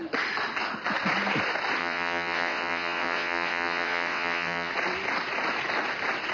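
Studio audience applauding, starting about half a second in and keeping up steadily.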